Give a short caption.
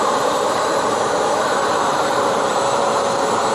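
Hoover Swivel XL Pet bagless upright vacuum cleaner running: a steady motor whine over rushing air.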